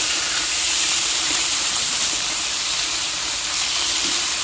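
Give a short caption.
Chunks of marinated chicken sizzling in hot olive oil in a skillet while a slotted spatula stirs and spreads them.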